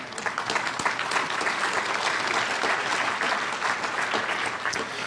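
Audience applauding: many hands clapping in a dense, even spread that dies away near the end.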